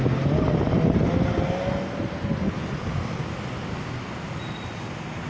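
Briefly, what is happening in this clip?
Road traffic at a city intersection.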